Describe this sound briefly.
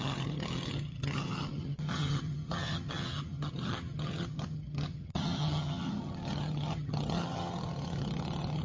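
Quad bike (ATV) engines revving up and down as the riders climb and slide through loose mud, with spectators' voices among them.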